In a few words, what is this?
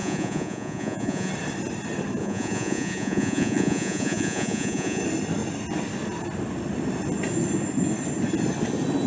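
freight train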